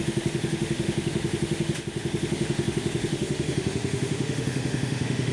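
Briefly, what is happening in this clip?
Band sawmill running steadily as its blade cuts lengthwise through a teak log: a constant machine drone with a fast, even pulse from the mill's drive.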